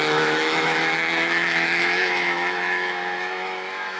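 Off-road safari racing car's engine running at a steady pitch and fading steadily as the car moves away.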